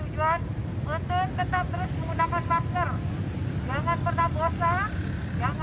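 A woman's raised voice announcing through a handheld megaphone, thin and tinny with the low end cut, pausing briefly midway, over a steady low rumble of passing traffic.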